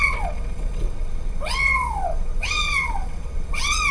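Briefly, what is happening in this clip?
A kitten mewing over and over.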